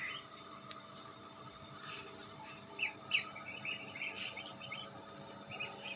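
A cricket trilling steadily, a high, rapid, evenly pulsing chirp, with faint short chirps scattered beneath it.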